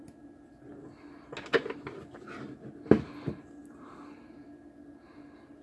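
Small clicks and knocks from handling a circuit board and plugging a micro USB cable into it, the sharpest knock about three seconds in, over soft nose breathing and a faint steady hum.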